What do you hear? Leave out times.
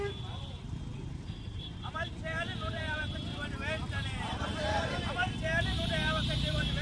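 Voices talking loudly over a steady low rumble of road traffic.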